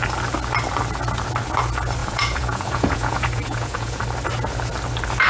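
Soup boiling in a metal pot, with a spatula knocking a few times against a bowl and the pot's rim as diced carrots are scraped in. A louder clatter of utensils comes near the end.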